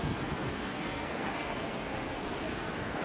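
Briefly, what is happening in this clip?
Tsunami floodwater rushing and churning through a fishing harbour, heard as a steady, even rush of water noise.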